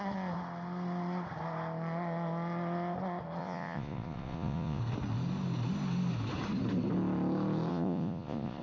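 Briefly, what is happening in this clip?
Rally cars driven flat out on special stages, one after another: the engines rev hard.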